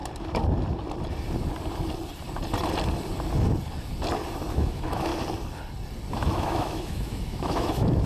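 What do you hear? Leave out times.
Mountain bike ridden fast down a dirt singletrack.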